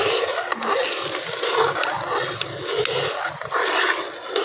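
A slotted metal spatula stirs and scrapes in repeated strokes through sugar syrup bubbling in ghee in a metal karahi, with a sharp tap of metal on the pan about three seconds in. The sugar is cooking toward brown.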